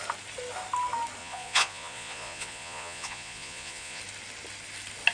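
Meat sizzling on a tabletop barbecue grill pan over a portable gas stove, with sharp clinks of chopsticks and spoons against bowls and the pan, the loudest about one and a half seconds in and a couple more near the end.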